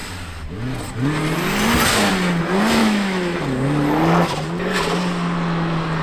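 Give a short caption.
Turbocharged Mazda Miata drifting: the engine revs rise and fall again and again as the throttle is worked, over the squeal and scrub of sliding tires.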